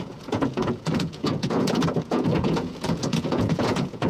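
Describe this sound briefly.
Hail and rain pelting down in a severe thunderstorm: a dense, irregular clatter of hailstone strikes over the hiss of rain.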